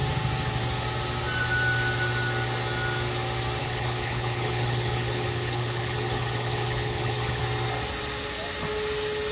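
Handheld cordless cutting tool running steadily as it cuts into a car's metal exhaust pipe to trim it. Its low hum drops out about seven and a half seconds in.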